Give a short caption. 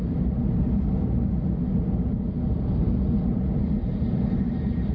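Steady low rumble of a Tokaido Shinkansen running at speed, heard inside the passenger cabin, with faint steady whines above it.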